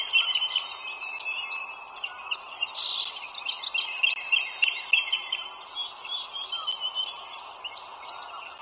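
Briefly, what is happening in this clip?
Eaglets in the nest chirping in repeated runs of rapid, high-pitched peeps, begging for food, over a steady background hiss.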